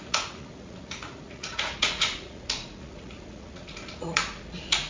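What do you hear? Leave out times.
Irregular short clicks and rustles of hair and a corded flat iron being handled close to the microphone.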